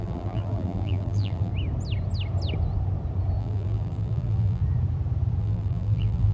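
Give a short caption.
Male northern cardinal calling: a few short chirps.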